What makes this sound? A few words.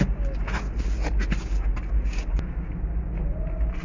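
rustling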